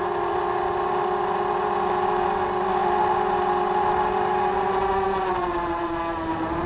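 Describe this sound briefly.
Quadcopter's electric motors and propellers whining, heard through its onboard camera, the pitch rising and falling as the throttle changes.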